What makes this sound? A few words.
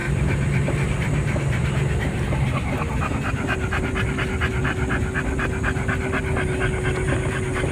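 dog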